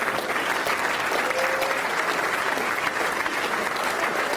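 Audience applauding steadily, a dense, even run of many hands clapping.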